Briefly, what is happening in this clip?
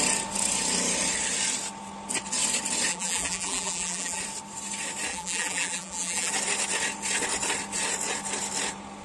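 Wood lathe running with a steady motor hum while a hand-held turning tool cuts into the spinning wooden blank.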